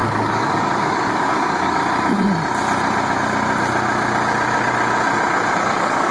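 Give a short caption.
1971 Mercedes L508D tow truck's diesel engine idling steadily.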